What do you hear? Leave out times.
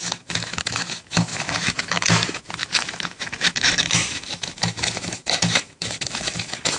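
Hands tearing open a small cardboard box and crinkling the packaging inside: irregular rustling, crackling and tearing with sharp little clicks and a few short pauses.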